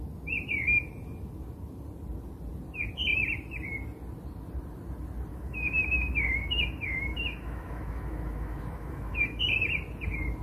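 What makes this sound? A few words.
bird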